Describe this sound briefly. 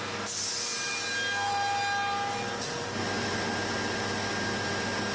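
US Concepts Hauncher notching machine running, its cutters whining over a steady motor hum as it cuts finger-joint notches in the ends of wooden beehive box boards.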